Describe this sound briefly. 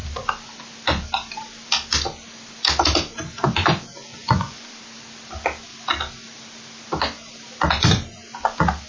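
Typing on a computer keyboard.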